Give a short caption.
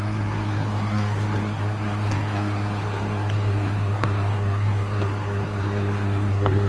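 A steady low engine hum, like a motor vehicle running at idle, holding one even pitch throughout, with a few faint clicks over it.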